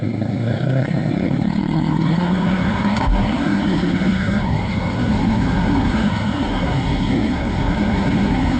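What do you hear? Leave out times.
Sport motorcycle engine ticking over quietly.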